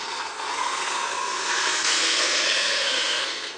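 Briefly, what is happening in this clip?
Radio-controlled buggy's Neu 2650kv brushless electric motor whining in repeated bursts of throttle, its pitch rising as it accelerates. Several louder hissing swells come from the tyres sliding on asphalt as the buggy drifts.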